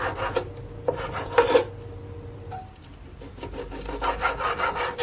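Kitchen knife sawing through raw chicken breast, the blade rasping against a wooden cutting board. It comes in three runs of quick back-and-forth strokes with short pauses between them.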